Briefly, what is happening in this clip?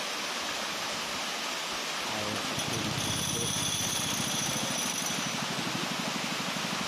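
Rushing water of the waterfall and fast river, a steady loud noise.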